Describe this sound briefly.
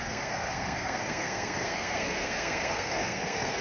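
Steady rush of a mountain creek and waterfall tumbling over rocks.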